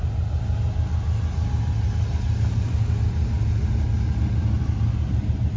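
Low, steady engine and exhaust note of a 1957 Chevrolet Bel Air convertible rolling slowly past.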